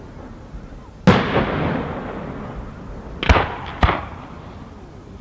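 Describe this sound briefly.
Fireworks display.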